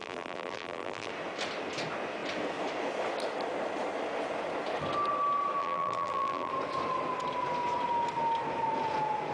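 NYC subway train running on the rails, wheels clicking over rail joints. About four and a half seconds in, a whine starts and falls steadily in pitch as the train slows toward a station.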